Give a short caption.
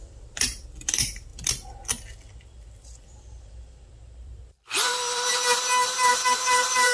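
Several sharp metal clicks and taps as parts are handled during a workshop restoration of a rusty fishing reel.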